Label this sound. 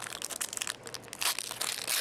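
foil wrapper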